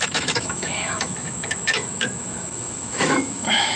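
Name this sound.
ratchet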